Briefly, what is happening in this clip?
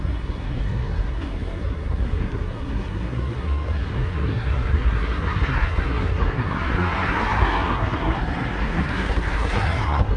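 Car driving through town streets: a steady low rumble of engine, tyres and wind.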